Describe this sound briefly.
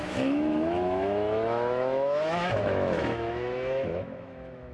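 Car engine revving hard.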